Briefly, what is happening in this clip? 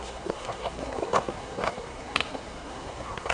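A person chewing mouthfuls of food close to the microphone.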